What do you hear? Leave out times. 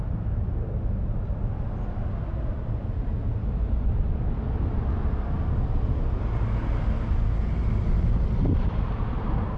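Wind rumbling on the microphone over traffic noise.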